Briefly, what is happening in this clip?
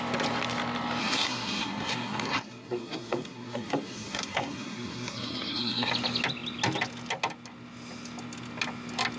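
Clicks, knocks and rattles of hand tools and a metal floodlight mounting strap being fastened under a vinyl soffit, over a steady low hum.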